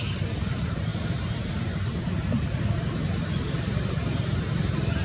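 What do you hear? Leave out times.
Steady outdoor background noise with a low hum like distant traffic.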